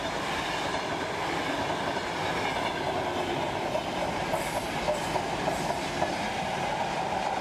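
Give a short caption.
Sr2 electric locomotive sounds one short whistle blast as it approaches.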